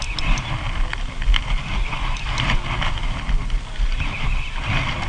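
Wind buffeting the microphone in gusts over open sea, with water hissing and sloshing around the boat and a few light clicks.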